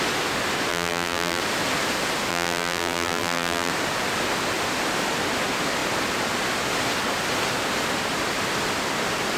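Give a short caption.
Rushing whitewater of a mountain river tumbling over rocks: a loud, steady rush with no breaks.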